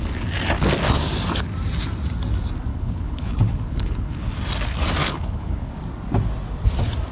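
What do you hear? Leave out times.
Squash leaves and long grass rustling in several short bursts, as the plants are pushed through.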